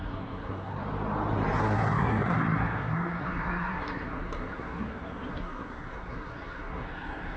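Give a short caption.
Street traffic: cars passing one after another over steady road noise.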